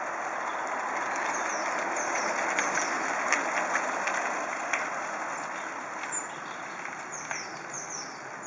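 Two mountain bikes passing close on a gravel path: the tyres' rolling noise swells to a peak about three and a half seconds in, with a few sharp clicks, then fades. Small birds chirp repeatedly in short falling notes.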